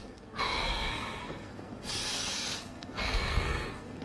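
A person breathing forcefully in and out, close to the microphone: about four breaths, each under a second, in a steady rhythm. The breaths are paced with a rowing pull and release.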